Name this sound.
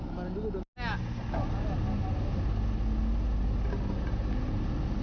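crane engine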